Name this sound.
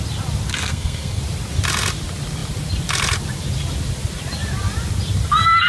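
horse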